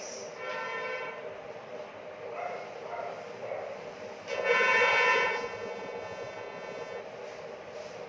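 Two horn blasts: a short one about a second in, then a longer, louder one of about a second near the middle, over a steady drone. Under them is the soft rubbing of a duster wiping a chalkboard.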